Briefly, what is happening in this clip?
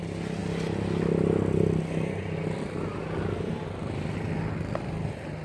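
A small engine running steadily.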